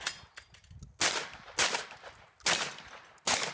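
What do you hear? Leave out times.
Benelli M2 semi-automatic shotgun fired in quick strings.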